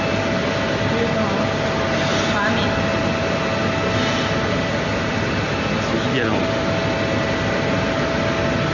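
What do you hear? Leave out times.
Sandblasting cabinet's machinery humming steadily with a constant whine.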